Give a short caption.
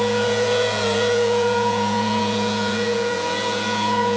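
Zero-turn riding mower running steadily with its blades engaged, mulching leaves into the lawn; its hiss swells and fades as it moves nearer and farther, over a steady hum.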